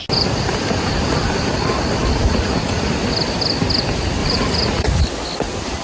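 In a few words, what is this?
insect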